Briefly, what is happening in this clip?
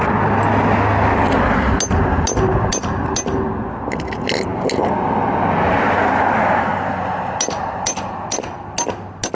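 Hammer striking the steel core of a microwave oven transformer to knock it apart and free the copper winding.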